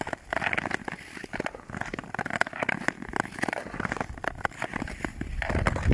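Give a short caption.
Thin harbour ice crackling and breaking up: a dense, continuous run of sharp clicks and crunches.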